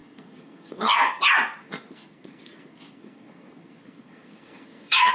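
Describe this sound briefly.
West Highland white terrier puppy, nine weeks old, play-barking in short high yaps. The barks come in quick runs of one to six.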